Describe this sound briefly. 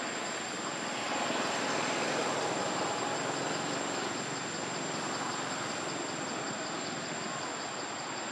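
Steady outdoor forest ambience.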